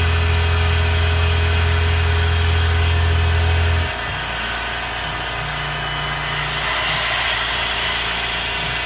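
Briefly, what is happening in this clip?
PM-25MV CNC milling machine cutting an aluminium soft jaw: a steady spindle motor whine under a hiss that grows louder in stretches.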